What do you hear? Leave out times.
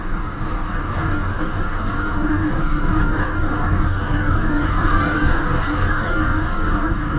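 Steady wind and road noise on a camera riding along on an Inmotion V8 electric unicycle: an even rushing hiss with a low rumble from the tyre on the pavement and a faint steady hum.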